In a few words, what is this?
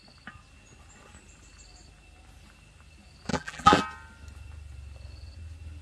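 pot lid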